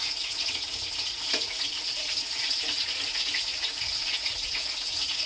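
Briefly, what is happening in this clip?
Chicken pieces deep-frying in hot oil in an iron kadai: a steady sizzling hiss with fine crackle. A few light knocks of a steel ladle against the pan as the pieces are turned over.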